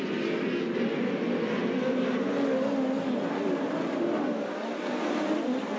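A pack of open-wheel dirt-track race cars running at racing speed. Several engine notes overlap, each rising and falling as the cars go through the turns and past.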